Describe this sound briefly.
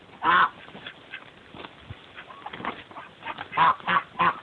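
Domestic ducks quacking.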